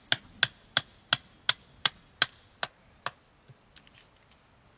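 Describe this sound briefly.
Wood being chopped or split with a blade.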